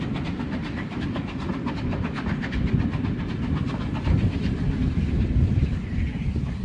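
Railway passenger coaches rolling past, their wheels clicking rapidly and rhythmically over the rail joints. The clicking thins out in the second half as the last coach goes by, giving way to a low rumble.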